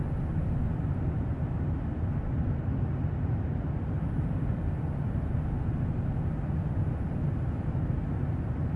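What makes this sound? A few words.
ambient drone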